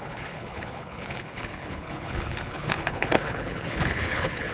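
A replaceable-blade folding knife slicing along the plastic packing tape on a cardboard box's seam: a steady scratchy scraping of blade through tape and cardboard, with scattered sharp clicks, more of them in the second half.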